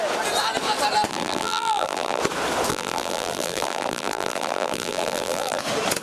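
A string of firecrackers crackling, with rapid, irregular pops throughout, over crowd voices.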